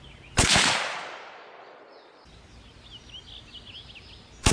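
Two shots from a Savage Axis bolt-action rifle, about four seconds apart, each followed by a fading echo.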